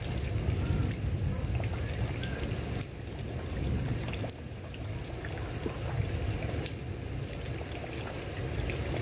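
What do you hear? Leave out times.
Heavy rain falling steadily, with a low rumble of thunder underneath.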